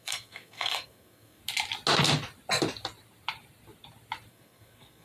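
Hot glue gun and small craft pieces being handled on a tabletop: a string of light clicks and taps, with one louder clatter about one and a half seconds in.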